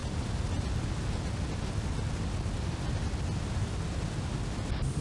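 Shortwave receiver audio at 7.000 MHz in the 40-metre band: a loud, steady rushing noise with a rough, choppy low rumble underneath. It is man-made radio interference that covers the whole band.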